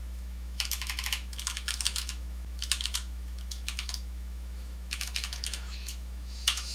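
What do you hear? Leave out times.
Typing on a computer keyboard.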